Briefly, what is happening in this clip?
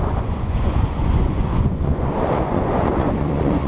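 Wind buffeting the microphone over the rush and splash of a small sailboat's bow wave as it sails fast through choppy water.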